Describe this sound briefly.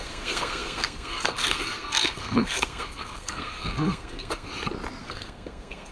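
Person eating charcoal-roasted ostrich leg meat: wet chewing and smacking made up of many short clicks.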